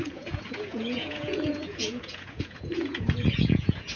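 Domestic Van pigeons cooing, several rolling coos following one another, with a short louder burst of noise about three seconds in.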